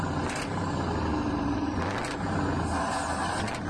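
Scania Streamline truck's diesel engine revved and held steady at high revs, heard right at the exhaust pipe as it is measured for loudness with a decibel meter.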